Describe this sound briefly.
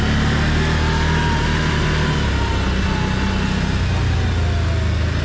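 Quad (ATV) engine running steadily under way.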